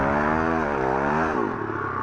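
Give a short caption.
MRF 140 RC pit bike's 140 cc four-stroke single-cylinder engine revving hard under load on a steep snowy hill climb, its pitch rising and falling with the throttle.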